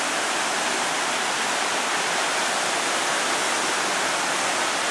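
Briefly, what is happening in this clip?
Rogie Falls waterfall.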